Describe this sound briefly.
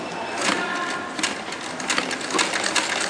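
Sewing machine stitching fabric.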